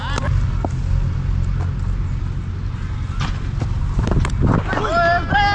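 Low, steady wind rumble on a helmet-mounted action camera's microphone, with a few faint knocks. Near the end a player gives a long, drawn-out shout from across the field.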